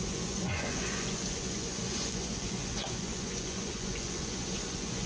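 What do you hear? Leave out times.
Water boiling steadily in a steel stockpot, with faint sloshing as a raw chicken leg quarter is dipped in to blanch the skin.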